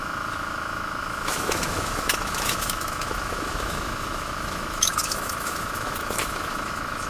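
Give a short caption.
Soft, scattered clicks and rustles of a fishing rod, reel and line being handled while a small perch is brought in and unhooked, over a steady high hum.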